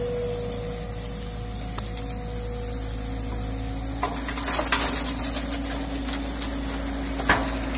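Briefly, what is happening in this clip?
JCB tracked excavator engine running steadily while loading river stones into a tipper truck. Short clatters of stone come now and then.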